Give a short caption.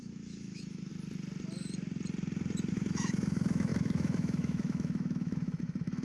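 DLE twin-cylinder gasoline engine of a giant-scale RC Super Decathlon running, faint and steady while the plane is far off.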